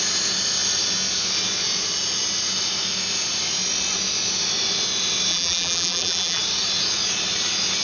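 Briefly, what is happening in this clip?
Steel knife blades being ground on motor-driven grinding wheels: a steady, harsh grinding over the hum of belt-driven workshop machinery.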